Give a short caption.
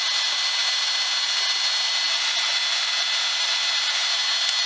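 Heat gun running steadily, a constant hiss of blown air with a high whine.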